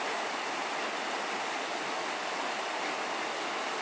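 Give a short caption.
River water rushing over rocks and through shallow rapids: a steady, even rush with no pauses.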